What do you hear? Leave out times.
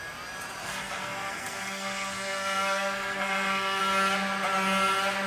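Cordless oscillating multi-tool running against a plastic boat hull, trimming away damaged material.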